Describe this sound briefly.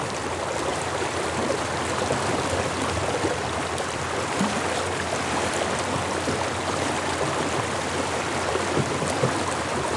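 Small river flowing past, a steady rush of water running over shallow riffles.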